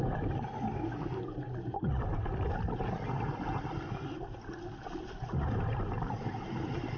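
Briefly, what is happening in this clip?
Underwater gurgling and rushing of a diver's exhaled air bubbles, swelling a few times as he breathes.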